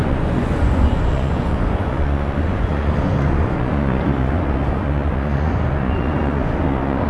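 Distant, steady rumble of a Nepal Airlines Airbus A320's jet engines on its take-off roll, slowly fading as the airliner moves away down the runway.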